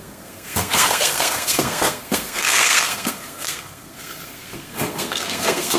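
White polyethylene foam packing blocks being lifted out of a box, rubbed together and set down in a stack: rustling and scraping with light knocks, the loudest scrape about two and a half seconds in.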